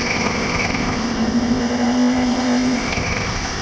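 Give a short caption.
Kawasaki sport bike engine running under way, heard from on the bike.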